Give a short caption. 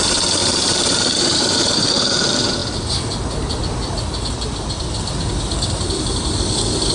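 Roundhouse Lady Anne live-steam garden-railway locomotive running with its train: a steady hiss of steam with some rattle from the track.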